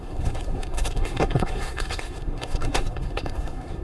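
A knife blade slitting the tape on a gift-wrapped box: faint paper rustling and crinkling, broken by several sharp little clicks.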